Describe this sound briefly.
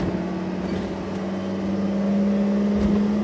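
Ford Triton two-valve V10 of a heavy 22,000 lb motorhome, heard from inside the cab, pulling under load as it accelerates slowly up a freeway on-ramp.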